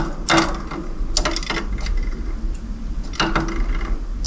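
A few sharp, irregular clicks and taps as a pet cockatiel pecks and knocks its plastic ball toy on the cage floor.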